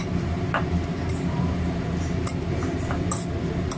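A metal fork stirring corn kernels mixed with cornstarch in a ceramic bowl, giving a few light, irregular clicks of the fork against the bowl over a steady low hum.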